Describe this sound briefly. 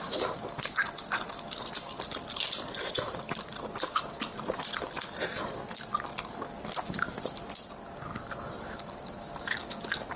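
Close-miked chewing of spicy sea snail meat.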